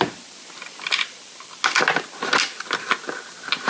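Light plastic clicks and rattles of bulb sockets and wiring being handled against a plastic tail light housing, as a socket is pushed into its slot and twisted to lock. There are several short, irregular clicks, with a quieter gap in the first second.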